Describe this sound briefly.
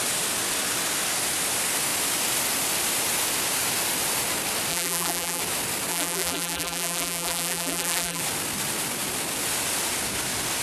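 Muddy floodwater pouring over a dam spillway and crashing into the churning water below: a loud, steady rush of white water.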